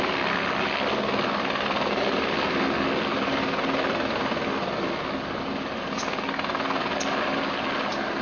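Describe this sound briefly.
A helicopter close by.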